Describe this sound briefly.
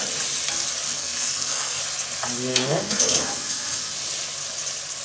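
Chopped onion, peppers and green onion sizzling as they sauté in a pot, stirred with a wooden spoon that scrapes along the pot, with a few louder scrapes.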